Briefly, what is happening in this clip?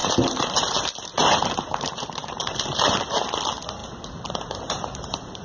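Shiny red metallic wrapping of a chocolate Easter egg crinkling and crackling irregularly as it is handled and pulled open by hand.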